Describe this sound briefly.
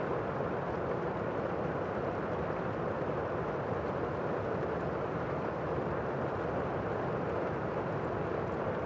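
Steady rain as one dense, dull hiss with no separate drops, unchanging throughout.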